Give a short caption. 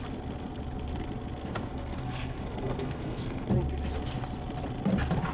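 Small boat's outboard motor idling steadily.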